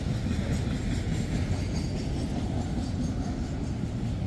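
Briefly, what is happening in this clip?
CSX freight train of autorack cars rolling past: a steady rumble of steel wheels on the rails.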